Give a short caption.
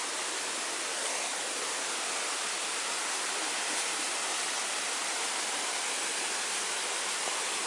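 Mountain stream rushing over rocks.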